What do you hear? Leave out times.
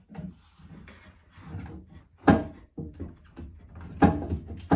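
Plastic sink drain parts knocking and scraping as they are handled and pushed together. Several sharp clunks stand out.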